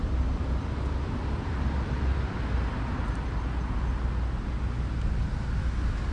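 Steady low rumble of distant road traffic, with a fainter hiss above it.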